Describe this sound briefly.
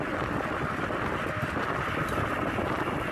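Wind buffeting a microphone carried on a moving bicycle: a steady, gusting rush of noise that swells and eases.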